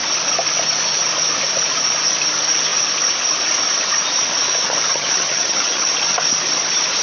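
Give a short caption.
Steady high-pitched insect chorus that holds one unbroken pitch, over an even rushing hiss, with a couple of faint brief clicks.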